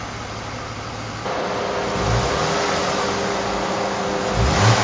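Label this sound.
car engine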